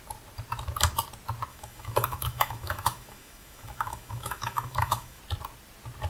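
Typing on a computer keyboard: irregular key clicks, several a second, with short pauses between runs.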